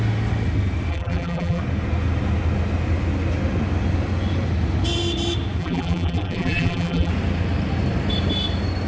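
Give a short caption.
Auto-rickshaw engine running with a steady low drone, heard from inside the cab in city traffic. Horns toot a few times.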